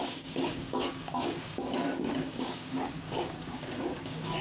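Wooden spatula stirring and scraping a blended spice paste in a metal wok, in short repeated strokes about three a second, while the paste sizzles in its oil.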